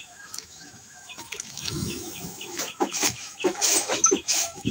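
A hand screen-printing frame being worked: a squeegee scraping across the inked mesh, then the frame knocking and lifting off the bag. The sound is a run of short, irregular scrapes and knocks that get busier over the last few seconds.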